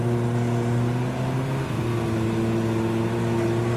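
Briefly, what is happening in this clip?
Truck engines revving hard while a big-tired mud truck tows a stuck pickup out of a mud pit on a strap.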